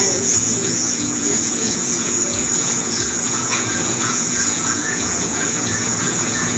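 Crickets chirping in a steady high-pitched trill.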